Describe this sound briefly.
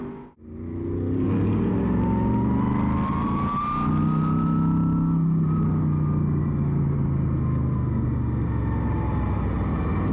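Modified race car's V8 engine heard from inside the cockpit, its pitch climbing on the straights and dropping into the turns lap after lap.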